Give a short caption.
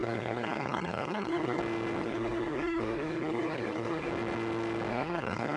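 Brushless electric motor and propeller of a HobbyKing Bixler RC plane in flight, heard from a camera on the airframe: a steady whine over wind rush.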